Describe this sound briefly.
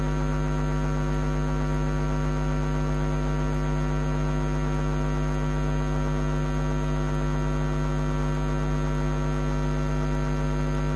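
Steady electrical mains hum: a loud, unchanging buzz with many evenly spaced overtones.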